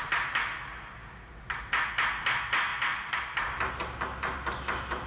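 Hammer tapping in quick, even strokes: a few knocks, a short pause, then a steady run of about four a second.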